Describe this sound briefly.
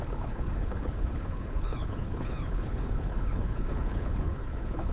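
Birds calling in repeated runs of short hooked calls over a steady low rumble.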